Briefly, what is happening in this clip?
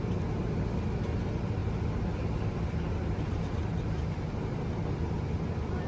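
Cabin sound of a BCI Citirider 12 city bus under way: its Cummins ISB 6.7 diesel engine runs steadily under the road and tyre rumble.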